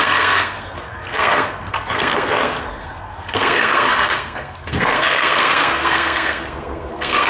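Manure bedding being scraped up from the floor with a hand tool, in six rough scraping strokes about one every second and a half.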